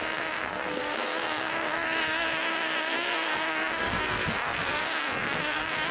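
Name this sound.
power tool engine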